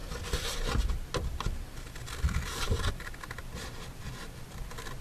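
Small scissors cutting through thick fibrous paper: irregular scraping snips with paper rustling, and a sharper snip about a second in.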